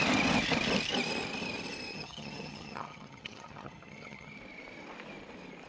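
Tamiya Monster Beetle RC truck's electric motor (an 18-turn Speedworks 350) and gearbox whining as it accelerates away over gravel, with a crunching rumble of tyres on stones in the first second. The whine rises in pitch at the start, then holds steady and fades as the truck gets farther off.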